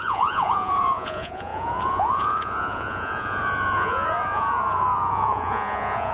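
Emergency vehicle sirens passing close by: a fast yelp in the first second, then several overlapping wails rising and falling in pitch. Near the end a steady blaring tone with several pitches joins in.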